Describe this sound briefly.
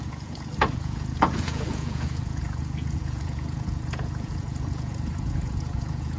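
Steady low rumble of the jon boat's idling motor, with a few sharp knocks.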